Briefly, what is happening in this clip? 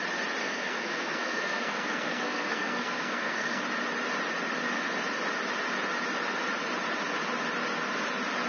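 2010 Lohia LSL6 six-shuttle circular looms weaving polypropylene tape fabric at full speed: a loud, steady mechanical din with several high steady tones and no pause.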